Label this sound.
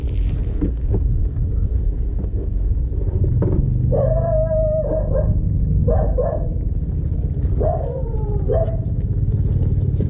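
dog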